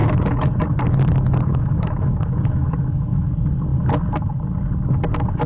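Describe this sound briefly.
Strong wind buffeting the microphone of a camera on a Laser dinghy sailing in gusty, choppy water.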